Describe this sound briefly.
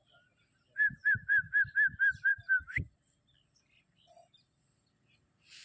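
Short whistled notes.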